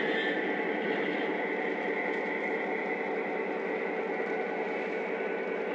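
Lionel O-gauge troop train cars rolling past on three-rail track: a steady rumble of wheels on the rails, easing off a little as the train moves on.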